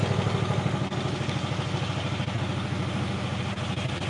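A small engine idling steadily, with an even, rapid low pulse.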